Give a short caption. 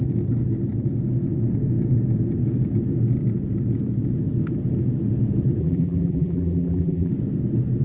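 Steady low rumble of a jet airliner's cabin during the descent before landing: engine and airflow noise heard from a window seat over the wing, unchanging throughout.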